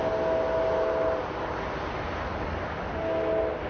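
Diesel freight locomotive air horn sounding for a grade crossing as the train approaches: a sustained chord cuts off about one and a half seconds in, followed by a short blast near the end, part of the long-long-short-long crossing signal. Underneath is a steady low rumble from the approaching locomotives.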